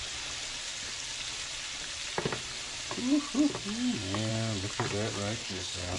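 Steady sizzling of gar pieces frying in a skillet while shrimp are stirred into a pot of gumbo with a plastic spoon, with a few knocks of the spoon against the pot. About halfway through, a short wordless voice sound is heard over the sizzle.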